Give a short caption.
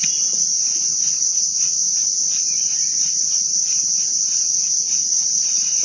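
Steady high-pitched insect chorus droning without a break, with faint bird chirps now and then.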